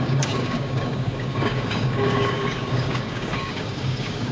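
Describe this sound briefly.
Manx Electric Railway tramcar No. 1 rolling slowly past over pointwork and curved track: its wheels click and knock over rail joints and crossings above a low hum.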